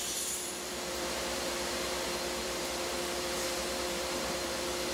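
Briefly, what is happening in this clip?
Table saw running with its dust collection drawing air, a steady loud machine noise, while 3/4-inch maple veneer plywood panels are ripped to size.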